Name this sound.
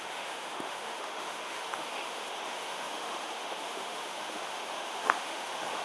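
stream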